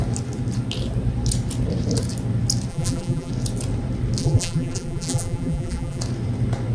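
Small dog gnawing a yellow dog chew stick: faint, irregular clicks of teeth biting on the chew, over a low steady hum.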